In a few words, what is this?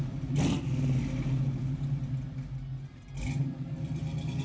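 car engine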